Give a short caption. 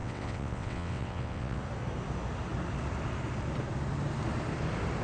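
Road traffic: cars passing and running close by, a steady rumble of tyres and engine hum that swells as vehicles go past.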